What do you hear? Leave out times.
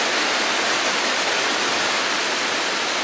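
Waterfall: water pouring down a rock face into a pool, a steady, even rush.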